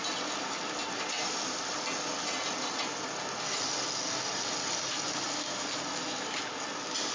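Light metal clicks and knocks as a temperature probe is pulled from a cooked chicken and the pellet grill's wire rack is handled, over the steady hiss of the hot pellet grill.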